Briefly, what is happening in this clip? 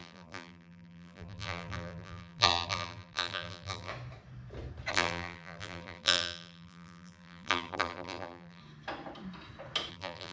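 Irregular metallic clanks and knocks as metal parts and tools are handled against a pickup's steel frame and rear suspension, over a steady low hum.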